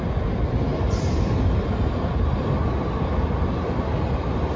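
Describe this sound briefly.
BART Fleet of the Future eight-car electric train pulling into an underground station.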